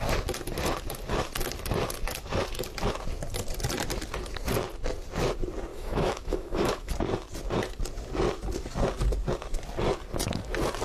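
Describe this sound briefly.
A person biting into and chewing a block of frozen shaved ice: a dense, continuous run of crisp crunches and crackles.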